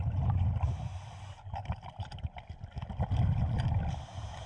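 Underwater scuba breathing heard through the camera housing: two long low rumbles of exhaled regulator bubbles, each ending in a short hiss of inhalation, with scattered sharp clicks of a dive knife scraping against rocks.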